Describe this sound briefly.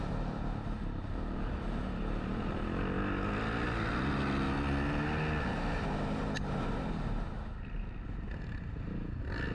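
Motocross bike engine revving up and easing off again and again.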